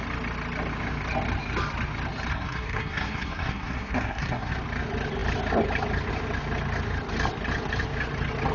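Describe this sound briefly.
Case 480C backhoe's engine running steadily while it works. A few sharp knocks stand out over it.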